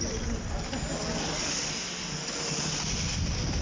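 A 1/8-scale radio-controlled on-road race car running round the track with a steady high-pitched engine note that swells and fades as it passes, over a gusty low rumble.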